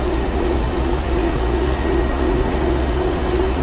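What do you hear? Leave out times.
Inside a JR 115-series electric train car.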